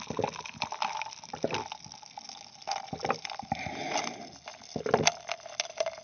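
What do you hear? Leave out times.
A plastic cola bottle twisted open.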